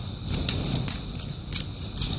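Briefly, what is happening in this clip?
A few scattered clicks of coins being handled.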